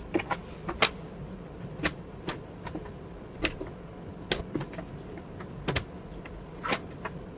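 Wooden jigsaw puzzle pieces clicking and tapping on a hard tabletop as they are picked up, moved and fitted together: faint, irregular small clicks with a couple of sharper knocks.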